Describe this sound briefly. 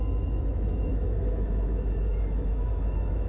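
Norfolk Southern diesel freight locomotive's air horn sounding the grade-crossing signal: long, long, short, long.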